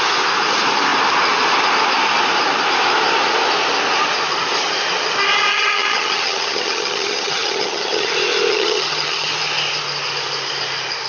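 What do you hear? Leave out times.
Outdoor ambience: a steady high insect drone, crickets or cicadas, over a constant rushing background noise.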